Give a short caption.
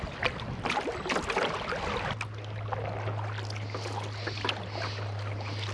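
Wooden canoe paddle strokes, the blade dipping and splashing in river water beside the canoe.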